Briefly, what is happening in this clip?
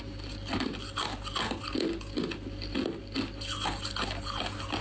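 Hard clear ice being bitten and crunched between the teeth.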